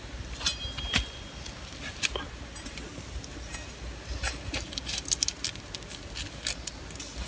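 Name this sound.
knife scraping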